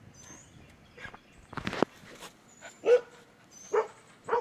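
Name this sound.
puppy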